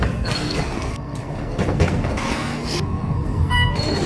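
Elevator call button pressed, with a short high beep about half a second in; near the end a brief ringing chime of the kind an elevator gives on arrival.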